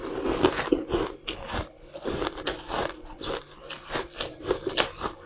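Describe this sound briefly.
Frozen pink ice being bitten off and crunched between the teeth: repeated crisp cracks and chewing, one bite after another.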